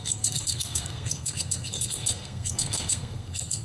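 Grooming shears snipping through a small dog's coat: quiet, quick snips in irregular runs of several a second, with a short pause about halfway.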